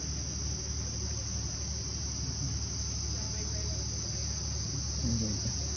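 Insects droning steadily in a high, even buzz, with a low steady hum beneath and a brief knock just after the start.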